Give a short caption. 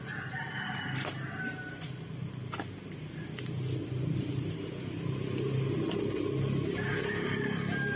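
Roosters crowing repeatedly, one call after another through the stretch.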